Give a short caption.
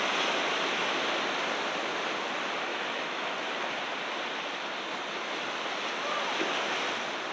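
Ocean waves breaking and washing up on a beach.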